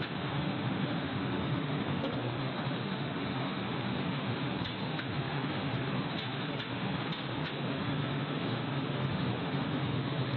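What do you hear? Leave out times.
Machinery of an automatic carton tunnel freezer running: a loud, steady noise with a low hum and a few faint ticks.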